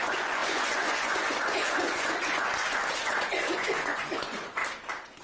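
Audience applauding, strong at first, then thinning out to scattered claps and dying away near the end.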